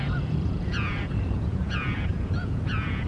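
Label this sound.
birds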